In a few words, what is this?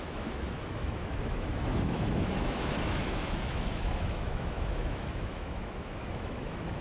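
ocean waves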